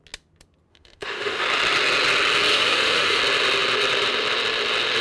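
Magic Bullet personal blender motor starting abruptly about a second in and running loud and steady, blending a thick chile and tomato sauce. A few light clicks of the cup being handled come before it starts.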